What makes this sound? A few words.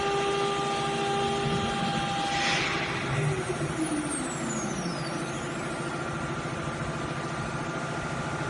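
CNC router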